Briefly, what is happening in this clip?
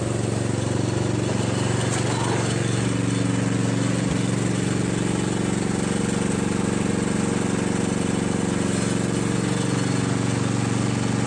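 Riding lawn mower engine running steadily.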